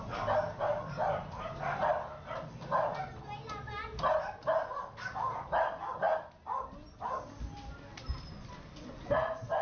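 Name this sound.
dog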